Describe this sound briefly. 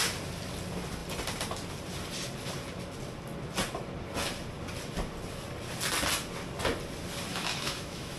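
Parcels being unpacked by hand: a cardboard box's tape is cut and its flaps pulled open while plastic packaging is rustled. The result is scattered scrapes and rustles.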